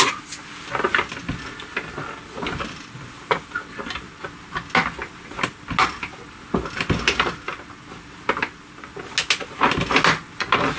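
Irregular light clicks and taps of plastic parts being handled as the flip-up LCD panel of a TRS-80 Model 200 laptop is worked back onto its case, with a few sharper knocks in the second half.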